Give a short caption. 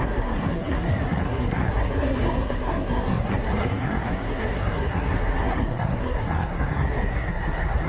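Steady wind buffeting on the camera microphone mixed with the 2008 Kawasaki Ninja 500R's parallel-twin engine, running steadily as the motorcycle rides along.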